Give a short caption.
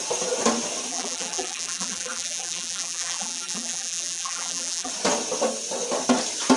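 Kitchen tap running into a sink while a cooking pot is rinsed.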